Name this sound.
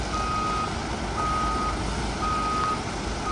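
reversing alarm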